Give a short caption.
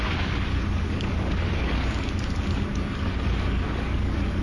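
Fishing boat's engine running low and steady under wind noise on the microphone.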